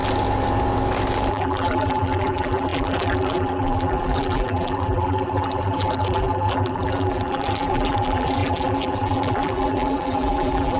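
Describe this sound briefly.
Plastic mushroom grow bag being handled and opened by gloved hands: scattered crinkles and small clicks. Under it runs a steady hum with a constant tone.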